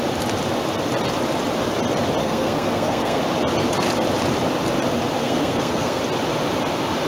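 Steady road noise inside a moving car's cabin: tyres and engine at highway speed.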